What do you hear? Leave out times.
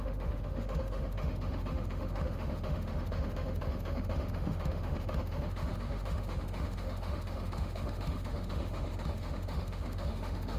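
Single-cylinder 24 hp diesel engine of a công nông three-wheeled truck idling with a steady, rapid chugging.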